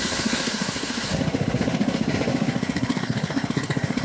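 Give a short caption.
Small single-cylinder water-pump engine running steadily with a rapid, even chugging beat, driving a rice threshing drum.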